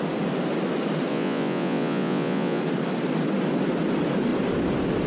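Steady rush of ocean surf breaking on a beach, an even noise with no distinct events.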